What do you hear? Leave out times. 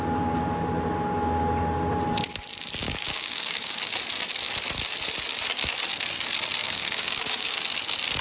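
Twin-shaft shredder running empty with a steady hum and whine.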